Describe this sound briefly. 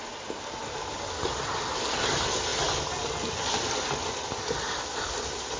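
Onion-tomato masala sizzling steadily in hot oil in an aluminium pot while a wooden spoon stirs it, with a faint knock or two. The masala is being fried down (bhuna) until the oil separates.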